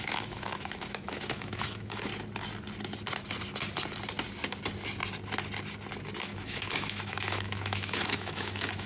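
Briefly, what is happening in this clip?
A sheet of origami paper crinkling and crackling under the fingers as a partly folded model is pinched, creased and shaped. The crackles are many, small and irregular.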